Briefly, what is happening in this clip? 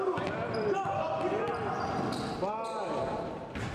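A basketball being dribbled on a gym floor, bouncing again and again, with sneakers squeaking as players cut on the court.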